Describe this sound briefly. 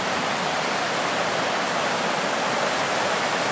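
Mountain river in spate rushing through whitewater rapids over rocks, a steady rush of water, swollen by heavy recent rain.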